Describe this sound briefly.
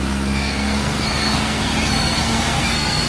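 Street traffic with motorbike and small-truck engines running past.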